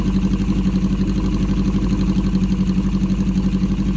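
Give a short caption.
Honda CB550's air-cooled inline-four idling steadily through an aftermarket Moto GP Werks exhaust.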